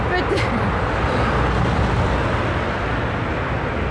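Steady hum of road traffic on a city street, with a few brief clicks and a short vocal sound in the first second.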